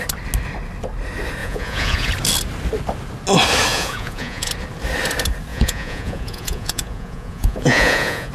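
Spinning fishing reel cranked in a few short, uneven bursts of scraping and clicking while the rod is bent under a hooked fish.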